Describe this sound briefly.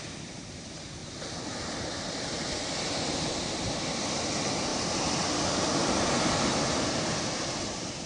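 Ocean surf breaking and washing up the sand.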